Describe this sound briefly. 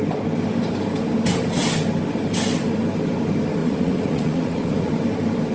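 Steady low rumbling drone from a kitchen stove area with burners lit.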